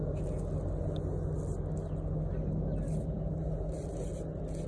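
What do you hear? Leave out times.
A steady, low motor-like hum with scraping and rubbing noise close to the microphone.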